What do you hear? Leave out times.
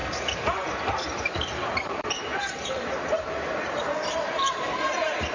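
A basketball dribbling on a hardwood court over the steady murmur of an arena crowd.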